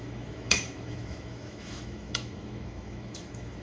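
Light clicks of kitchen utensils or dishes being handled: one sharp click a little under a second in, then a few fainter ticks, over a steady low hum.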